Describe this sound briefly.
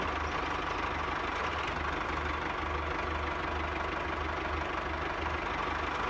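Tractor engine running steadily.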